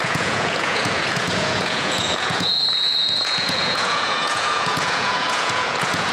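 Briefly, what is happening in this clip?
Volleyball hall between rallies: spectators and players chattering.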